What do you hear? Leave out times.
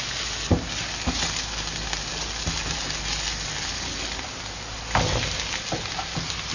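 Chopped onion and vegetables sizzling as they fry in oil in a nonstick frying pan, with a few knocks of a spatula stirring against the pan.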